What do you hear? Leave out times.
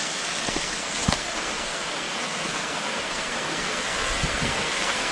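Snow-fed mountain creek rushing over a rocky bed.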